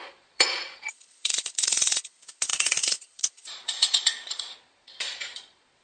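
A hammer strikes a brass rod held against a stuck piston in a tractor engine block: one sharp metallic blow, then a couple of seconds of rapid metallic rattling and clinking as the piston comes loose. A few more clanks follow as the hammer and rod are set down on the block.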